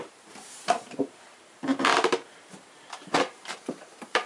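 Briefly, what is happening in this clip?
Footsteps climbing a wooden staircase.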